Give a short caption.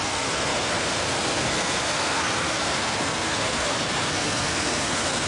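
Heavy sea surf breaking continuously on the shore, heard as a steady, unbroken rushing noise. The sea is running high under a low-pressure system.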